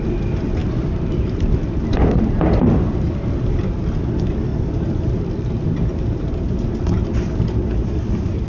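A quick run of sharp knocks about two seconds in, three loud ones within about a second, over a steady low rumble of street ambience.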